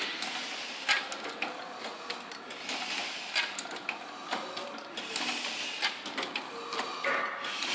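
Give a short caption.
Heidelberg GTP hot foil platen press running.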